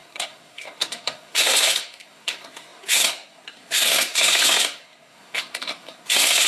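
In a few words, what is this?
impact wrench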